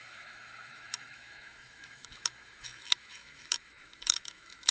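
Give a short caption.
Underwater sound recorded near the sandy bottom.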